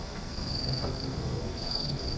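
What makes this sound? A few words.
insect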